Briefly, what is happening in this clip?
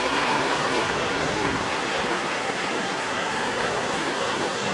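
Steady rush of ocean surf below the sea cliffs, mixed with wind.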